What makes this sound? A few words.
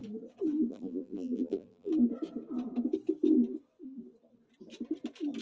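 pigeon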